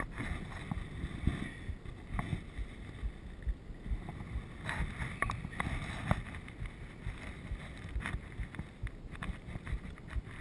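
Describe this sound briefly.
Shallow water sloshing and splashing, with boots scuffing and squelching on wet rock and mud, in irregular bursts.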